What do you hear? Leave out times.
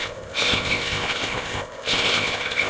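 Wood lathe spinning a large bark-covered wood blank while a hand gouge cuts into it: a steady motor hum under rough scraping cutting noise.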